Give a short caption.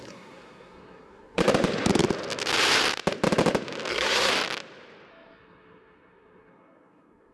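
Broekhoff Sylvester Mainframe 138-shot fireworks compound firing: a few single bangs.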